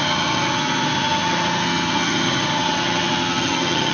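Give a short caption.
Home-built magnet motor-generator running steadily under load, a steady hum of several tones from its spinning flywheel and coils. A rasping buzz comes from the piezo discs wired in with the generator coils. The builders say the flywheel is slightly out of balance and its bearing is slowly wearing out.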